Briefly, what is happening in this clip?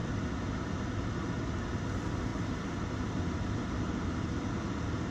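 Steady low hum and hiss inside a stopped car's cabin with the engine idling.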